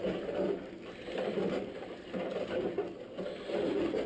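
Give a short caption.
Cooked grain mash being stirred with a long-handled spoon in a large metal stockpot.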